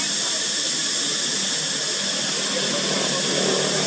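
A loud, steady chorus of cicadas: a continuous high-pitched buzz that holds at one level without a break.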